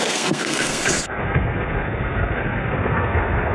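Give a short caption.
Sea water washing against the boulders of a harbour breakwater, swelling now and then as waves break.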